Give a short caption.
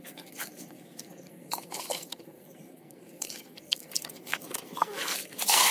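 Hands stirring and squeezing a wet mixture in a plastic bucket of water: small drips, squelches and clicks.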